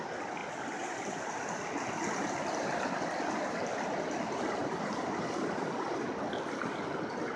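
A river in spring high water rushing over rapids and rocks: a steady, even rush of water.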